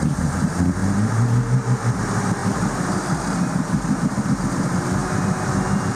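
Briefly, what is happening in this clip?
Engine of a bogged Toyota Land Cruiser 40-series running hard under load, its revs rising and falling, with a rushing churn over it as the wheels work through swamp mud and water while it is winched out.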